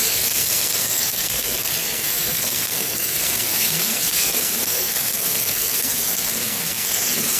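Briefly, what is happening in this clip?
Pork intestines and vegetables sizzling steadily in fat on a round griddle, with a few sharp ticks.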